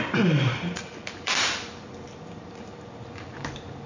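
King crab leg shell cracking open: two sharp cracks about a second and a half apart, the first followed by a short falling creak or groan, then a faint click near the end.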